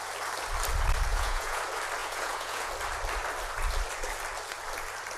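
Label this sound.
applause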